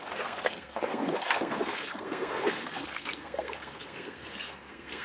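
Rubber boots wading through a shallow sandy creek, with a splash and slosh of water at each step, about one or two steps a second.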